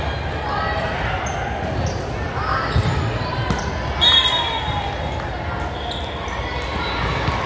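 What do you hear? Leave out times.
Volleyball rally in a large echoing gym: the ball being struck with sharp smacks, sneakers squeaking briefly on the hardwood floor, and players calling out over background chatter.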